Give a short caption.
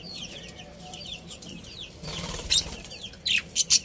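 A flock of budgerigars chirping and chattering, a continuous high twittering broken by clusters of louder, sharp chirps.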